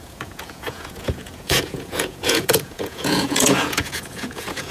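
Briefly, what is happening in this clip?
Scissors snipping at the seal of a cardboard watercolour-set box, with the box being handled. A handful of sharp clicks.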